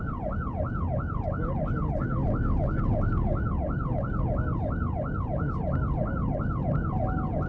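Police siren of a Texas DPS patrol car in fast yelp mode, rising and falling about three times a second, heard from inside the pursuing cruiser over heavy road and engine rumble. A brief steady tone joins the siren near the end.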